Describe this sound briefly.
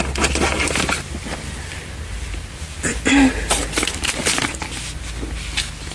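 Plastic packaging on hanging packs of weave hair crinkling and rustling as they are handled, in short spells with scattered clicks.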